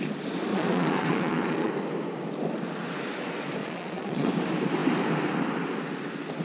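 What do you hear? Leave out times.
Small waves breaking on a pebble beach.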